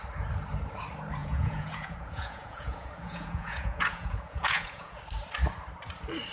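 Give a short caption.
Pencil writing on paper and worksheet sheets being rustled and slid across a hard tabletop.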